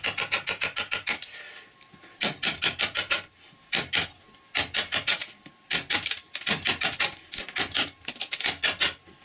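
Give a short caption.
Round carver's mallet striking the handle of a carving gouge, driving it into a block of wood.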